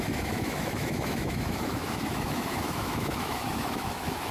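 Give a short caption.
Storm wind buffeting the microphone over heavy surf breaking on a beach.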